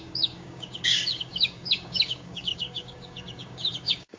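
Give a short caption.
A brood of baby chicks peeping, many rapid, high, downward-sliding peeps overlapping without a break, over a low steady hum.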